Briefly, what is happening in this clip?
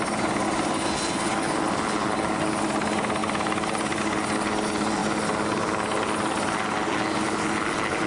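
Large helicopter hovering overhead: steady, loud rotor and turbine noise with a constant hum running under it.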